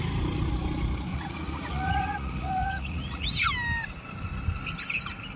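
Macaque monkeys calling: a few short squeaks, then a louder shrill squeal that rises and falls about three and a half seconds in and another high call a second or so later, over a steady low rumble.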